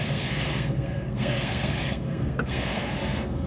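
Breath blown out three times close to the microphone over a spoonful of rice, each blow a hiss lasting about a second with short pauses between.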